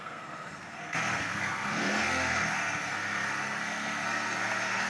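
Motorcycle engine running and revving up and down while driving a chaff cutter through its rear wheel, with the cutter chopping dry fodder stalks. The sound gets suddenly louder about a second in.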